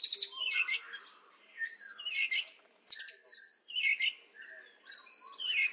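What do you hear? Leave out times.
A songbird singing.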